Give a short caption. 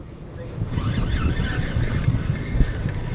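Wind rumbling on a body-worn camera's microphone.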